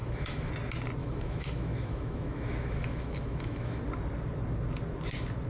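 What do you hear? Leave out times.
A block of cheese rubbed down a flat metal grater: soft scratchy rasping strokes with a few sharp clicks.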